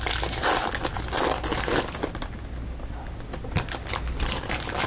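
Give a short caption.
Foil wrappers of Topps baseball card packs crinkling and tearing as they are opened and handled, an irregular run of crackles with several sharp louder ones.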